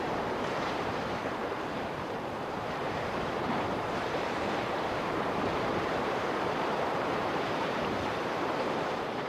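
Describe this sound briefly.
Sea waves washing in a continuous rushing that swells and eases slowly.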